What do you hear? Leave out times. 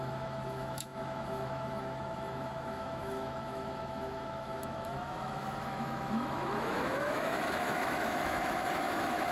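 HP ProLiant DL580 G4 server fans humming steadily while the CPU module is handled and slid into the chassis, with a few sharp clicks and knocks.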